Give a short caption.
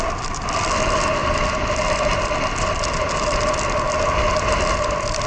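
A 150 hp outboard motor running with the boat under way, with wind buffeting the microphone and water rushing past the hull.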